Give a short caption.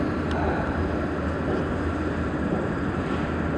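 Steady machinery hum with a faint high tone.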